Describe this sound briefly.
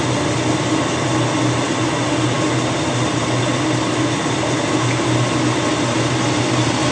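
Metal lathe running with an 8.5 mm twist drill spinning in its spindle: a steady motor and gear hum.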